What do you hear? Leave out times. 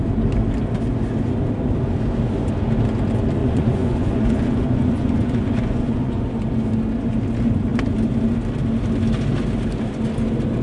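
Car driving at moderate speed, heard from inside the cabin: a steady low drone of engine and road noise with a constant hum.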